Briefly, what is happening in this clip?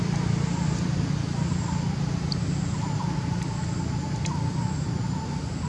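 Steady low rumble of outdoor background noise.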